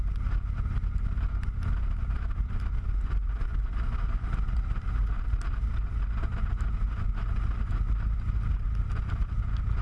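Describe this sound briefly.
Motorcycle riding at steady cruising speed: wind rushing over the bike-mounted camera's microphone, with the engine running evenly beneath it.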